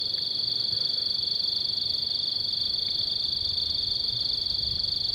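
Crickets trilling at night: a steady, high, fast-pulsing drone that goes on without a break.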